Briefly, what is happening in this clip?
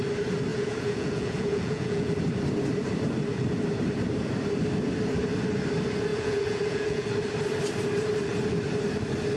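Wagons of a long freight train rolling on the rails, a steady rumble and rattle with a constant droning tone held throughout.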